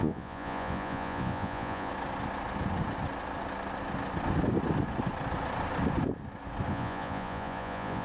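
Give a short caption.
Heavy machinery running steadily, a hum with several held tones, with a few short knocks and clicks scattered through it.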